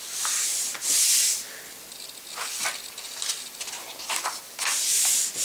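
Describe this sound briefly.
Paper pages of an A4 model-kit instruction booklet being turned and smoothed flat by hand: papery rustles and soft clicks.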